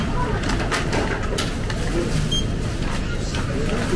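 Self-checkout barcode scanner giving one short high beep about two and a half seconds in, over steady supermarket hum and background chatter, with a few clicks and rustles of items being handled.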